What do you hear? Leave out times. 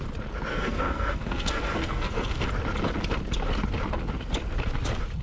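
Mountain bike descending a wet dirt trail: wind buffeting the camera microphone over tyres rolling through mud and loose twigs, with the bike's chain and parts rattling in many small clicks and knocks.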